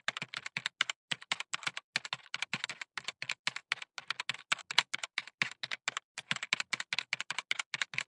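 Rapid, irregular clicking of keyboard typing, about five or six keystrokes a second, running without pause.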